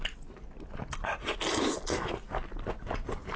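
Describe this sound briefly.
Close-miked chewing and wet mouth noises of a person eating braised octopus tentacles, with dense clicking throughout. Several louder slurps come as tentacles are sucked into the mouth.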